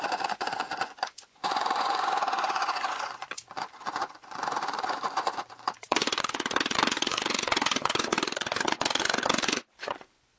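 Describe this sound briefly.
Coping saw cutting out the waste between hand-cut dovetail pins in a wooden board: runs of quick back-and-forth strokes with short breaks.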